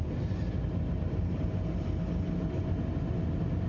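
Steady low rumble of a manual-transmission car driving, its engine and road noise heard from inside the cabin, with a faint steady whine above it.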